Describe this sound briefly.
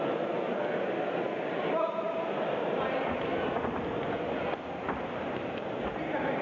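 Spectators at an amateur boxing bout shouting and calling out together in a continuous din of many voices.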